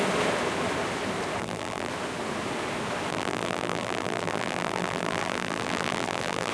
WATRWave General Waves Hitting A Cliff 01 JOAO ARAUJO PL
Recorded in Cascais, Portugal.
Edited and de-noised.
Use it for whatever you need.